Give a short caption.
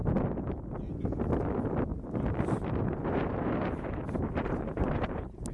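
Wind buffeting the microphone: a loud, uneven rumbling that gusts and dips throughout.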